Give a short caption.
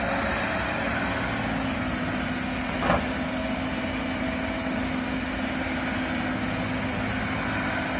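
Komatsu hydraulic crawler excavator's diesel engine running steadily as the machine digs and swings.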